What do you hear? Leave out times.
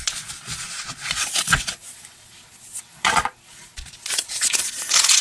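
Pokémon Battle Styles booster pack's foil wrapper crinkling and tearing open.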